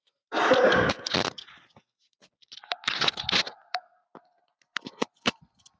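Clothing rustling and scuffing on the mat as a therapist kneels in behind a cross-legged person and takes hold of his shoulders, followed by a few short sharp clicks a little after four and a half seconds in.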